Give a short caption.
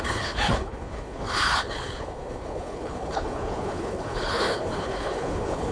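A young woman breathing hard and out of breath from running.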